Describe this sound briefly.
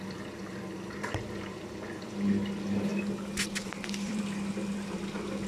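Daewoo DWD-FT1013 front-loading washing machine in its rinse, the drum turning slowly with wet laundry and water splashing inside.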